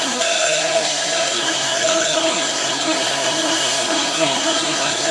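Vacuum running steadily through a corrugated hose: a constant whine over rushing air, its pitch lifting briefly about half a second in.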